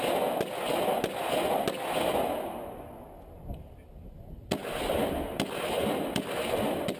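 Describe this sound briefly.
Rapid gunfire from several firearms shooting at a motorcycle helmet target.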